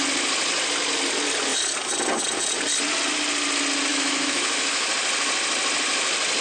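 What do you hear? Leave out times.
Carburetted four-cylinder engine of a VAZ-2110 running unevenly.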